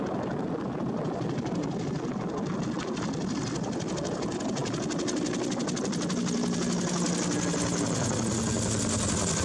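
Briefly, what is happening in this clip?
Two-bladed Bell UH-1 "Huey"-type firefighting helicopter flying with its rotor beating steadily.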